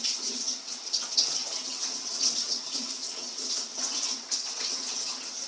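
Water running from a tap with irregular splashing as clay is washed off hands.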